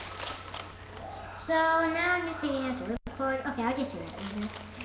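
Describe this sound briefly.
Packaging crinkling as kit parts are handled.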